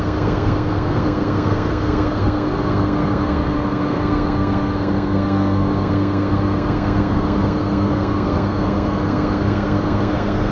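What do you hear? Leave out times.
Wind rushing over an FX-79 flying wing's onboard camera, with the whine of its electric motor and pusher propeller.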